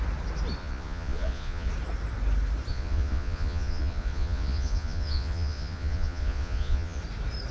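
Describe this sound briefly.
A low, steady rumble of wind on the microphone.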